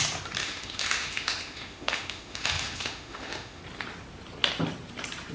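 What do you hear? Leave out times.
Crinkling candy wrappers as individually wrapped Kasugai Frutia strawberry gummies are unwrapped: irregular small crackles and rustles, with a few sharper crackles.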